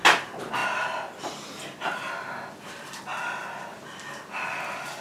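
A person panting hard, with quick audible breaths in and out every half second or so: out of breath from a hard, fast-paced workout.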